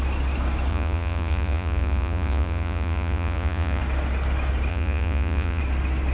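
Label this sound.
sledgehammer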